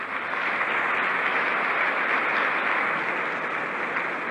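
Large audience applauding: the clapping swells within the first second and then slowly dies away.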